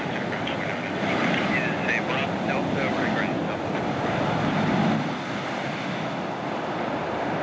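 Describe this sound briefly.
Boeing 737 jet engines running up to takeoff thrust during the takeoff roll.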